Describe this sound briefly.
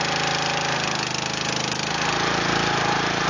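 The 7 horsepower petrol engine driving a homemade power hammer runs steadily throughout.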